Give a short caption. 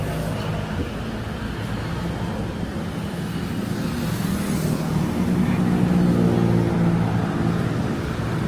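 City road traffic.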